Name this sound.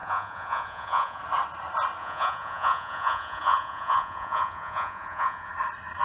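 model train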